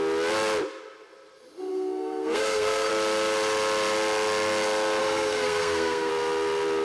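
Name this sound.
steam whistle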